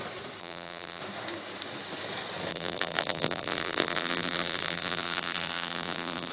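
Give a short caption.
Hornby OO-gauge model locomotive running around the track: its small electric motor whirring and its wheels clicking along the rails. The sound grows louder and fainter as the locomotive comes near and moves away around the layout.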